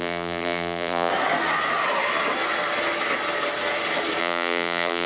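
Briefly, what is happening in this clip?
Shop-built variable-speed band saw with a metal-cutting blade running and sawing through half-inch steel plate: a steady machine hum with blade noise.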